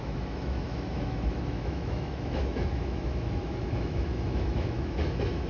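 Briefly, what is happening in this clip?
Hankyu Kobe Line electric commuter train heard from inside the car while running: a steady rumble of wheels on the rails.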